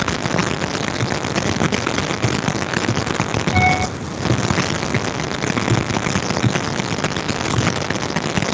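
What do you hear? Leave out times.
Continuous fine crackling static on an online meeting's audio feed. The hosts suspect it comes from a general connection problem rather than their own setup.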